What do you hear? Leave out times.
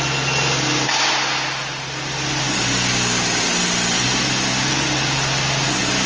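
Compact remote-controlled demolition breaker running steadily, its engine and hydraulics working as the boom is swung and raised, with no hammering.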